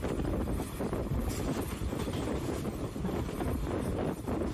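Passenger train running on the rails, heard from on board: a steady rumble of wheels on track with loose, irregular clatter, and wind on the microphone.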